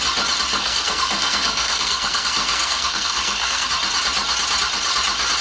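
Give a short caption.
Starter cranking the Camaro's engine steadily, with the distributor disconnected so it cannot fire, to prime the new fuel system.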